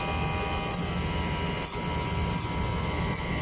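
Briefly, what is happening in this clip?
Electric hair clipper running steadily, trimming hair at the temple and sideburn, with a few faint ticks.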